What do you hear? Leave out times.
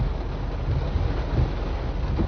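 Heavy rain drumming on the roof and windshield of a stopped car, heard from inside the cabin. Under it runs a steady low rumble with scattered soft thumps.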